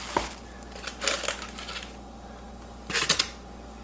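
Plastic bag wrapping rustling in two short bursts as a clear glass pendant-light shade is pulled out of it, after a sharp click about half a second in.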